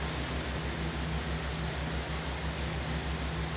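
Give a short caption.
Boat engine running steadily with a low, pulsing drone, over a constant rush of water and wind noise.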